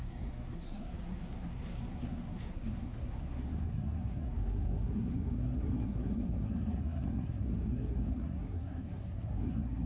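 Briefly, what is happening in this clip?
Inside a moving city bus.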